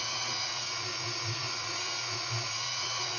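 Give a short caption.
Small handheld rotary tool fitted with a pad, spinning at high speed as it works a knife's brass bolster. It makes a steady high-pitched whine whose pitch wavers as it bears on the metal.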